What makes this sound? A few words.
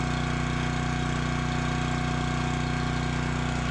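gasoline engine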